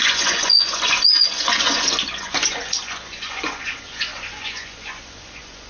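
Tap water running into a sink, with two short squeaks about half a second in as the tap is turned off; the flow then dies away into a few drips.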